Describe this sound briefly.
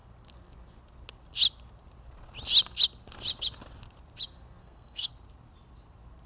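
Short, sharp chirps from house finches at a seed feeder, coming in scattered clusters, with now and then a low flutter of wings as a bird lands or leaves.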